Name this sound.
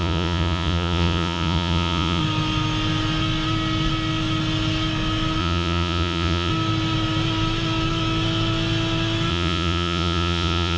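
race car engine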